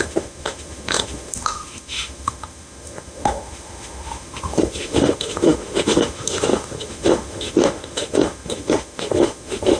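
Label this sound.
chewing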